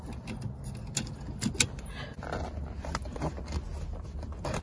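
Handling noise inside a car: a padded jacket sleeve rustling and the phone being moved, with scattered small clicks and knocks as cardboard air fresheners are hung on the dash phone mount and a rear-seat headrest.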